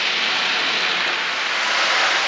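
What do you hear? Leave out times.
HO scale model trains running on the layout.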